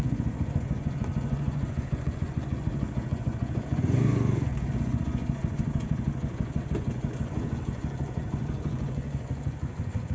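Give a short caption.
Motorcycle engine running while the bike is ridden slowly, its pitch rising and falling a few times with the throttle.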